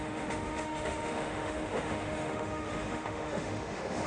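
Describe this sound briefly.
Indian Railways express passenger coach running at speed, heard from its open doorway: a steady rushing rumble of wheels on rail, with scattered clicks as the wheels cross rail joints and a thin steady whine running through it.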